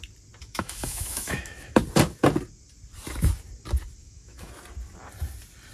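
Cardboard sneaker box lid being lifted off and handled: a few soft knocks and thuds, most of them between about one and a half and three and a half seconds in.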